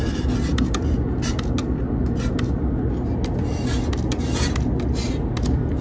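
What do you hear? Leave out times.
Steady low hum of an old walk-in cooler's refrigeration equipment running, with scattered light clicks and taps throughout.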